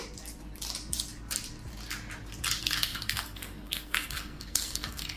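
A Pokémon booster pack's foil wrapper being torn open and crinkled by hand: a run of irregular crackles.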